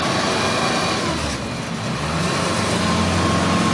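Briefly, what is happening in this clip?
Kubota DC-105X combine harvester's diesel engine running hard under load while the machine is stuck in mud and not moving.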